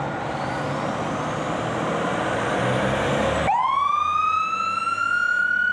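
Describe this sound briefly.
Fire truck sirens wailing, two of them rising and falling out of step.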